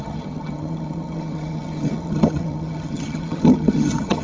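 A small motor running with a steady low hum. A few sharp knocks and clatters come near the end.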